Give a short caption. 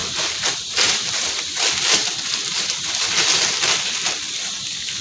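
Clear plastic wrap crinkling and crackling as it is pulled off a fishing rod section by hand.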